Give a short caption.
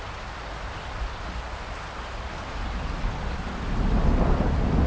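Steady rain falling.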